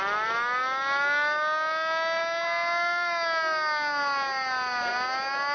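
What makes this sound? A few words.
wail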